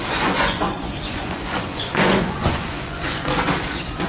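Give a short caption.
A few short knocks and rattles of a wire-mesh cage trap being handled.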